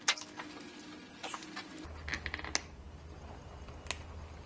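Sharp clicks and small taps of an old inline fuel filter being worked open by hand over a shop rag. A quick run of clicks comes a little past halfway.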